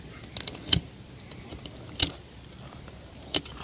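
Fillet knife cutting along a walleye's rib cage: a handful of faint, sharp clicks at irregular intervals.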